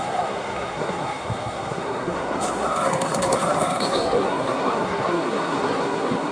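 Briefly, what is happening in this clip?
Surf washing onto a sandy beach.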